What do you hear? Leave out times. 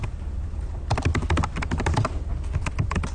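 Typing on a Chromebook keyboard: quick runs of key clicks with short pauses between them.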